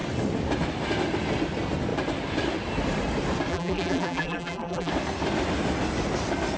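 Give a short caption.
Freight train wagons (gondolas, covered hoppers and tank cars) passing close at speed: a steady loud rumble of steel wheels on rail with a rapid clickety-clack over the rail joints.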